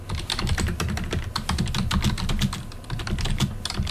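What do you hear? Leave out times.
Typing on a computer keyboard.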